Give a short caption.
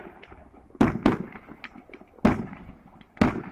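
Aerial fireworks exploding.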